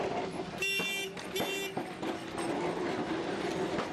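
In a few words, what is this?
vehicle horn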